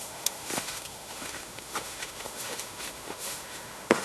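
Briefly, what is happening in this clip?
Slow footsteps in sandals on grass and dry, clayey soil: soft scuffs and crunches of vegetation underfoot.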